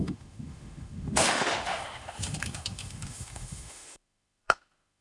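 A single loud gunshot about one and a half seconds in, with a rushing tail after it, as a spray paint can is hit. The sound then cuts off, and one sharp crack comes near the end.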